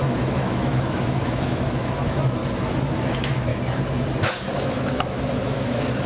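Restaurant kitchen noise: a steady low machine hum with a few sharp knocks, one about three and a half seconds in and two more a second or so later.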